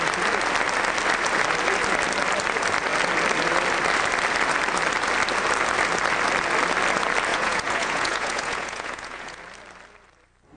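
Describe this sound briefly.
Audience applauding steadily after an orchestral piece.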